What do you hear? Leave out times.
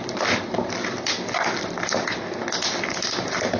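Slime with modelling clay mixed in, squished and kneaded by hand.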